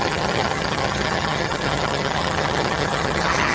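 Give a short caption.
Scania P94's nine-litre five-cylinder diesel engine idling steadily, heard close to the open engine bay.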